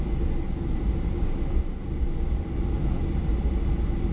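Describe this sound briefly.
Boeing 737-800 taxiing, heard inside the cabin: its CFM56-7B turbofans running at taxi power with a steady low rumble and a faint steady high whine.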